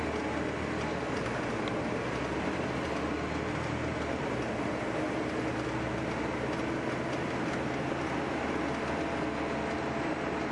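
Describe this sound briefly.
Gillig Phantom transit bus's Cummins ISL diesel engine running at a steady note, a loud low hum with a constant rumble and no revving or gear changes.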